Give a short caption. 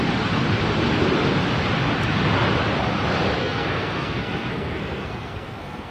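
Boeing 737 jet engine noise as the airliner lands.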